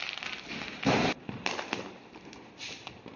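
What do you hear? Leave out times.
Fireworks and firecrackers going off on all sides: many sharp bangs at irregular intervals.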